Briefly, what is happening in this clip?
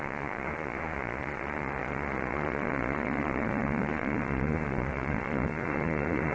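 Twin turbofans of an Embraer regional jet climbing out overhead after takeoff: a steady jet roar that grows a little louder.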